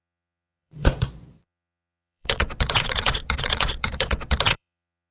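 A computer mouse clicks (press and release) about a second in. A run of keyboard typing follows for about two seconds, and another mouse click lands at the very end.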